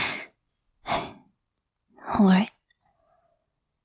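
A woman's short, breathy exhalations at the start and about a second in, then a louder voiced sigh with a wavering pitch about two and a half seconds in. The sounds are those of someone embarrassed and close to tears.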